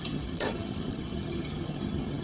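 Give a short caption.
Pliers working on an E3D V6 hotend's metal heater block and throat as the throat is tightened: a few sharp metallic clicks.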